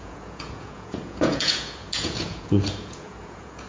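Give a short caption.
Irregular clicks and knocks of plastic miniature circuit breakers and a screwdriver being handled in a plastic panel board enclosure as the breakers are fitted.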